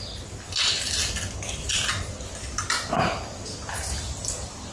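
Hand-held metal citrus press squeezing an already-pressed lime half a second time: a handful of short, soft squishes and metal clicks as the handles are worked.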